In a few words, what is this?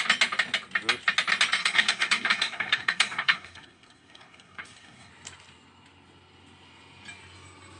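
wrench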